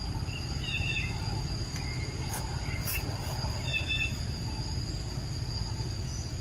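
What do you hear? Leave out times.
Insects droning: several steady high-pitched tones held without a break, over a low steady rumble, with a few faint short chirps.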